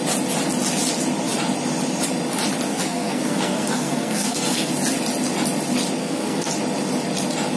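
Eating sounds: chewing, and fried luchi being torn and pressed into potato curry by hand, heard as scattered soft ticks and squishes over a steady low room hum.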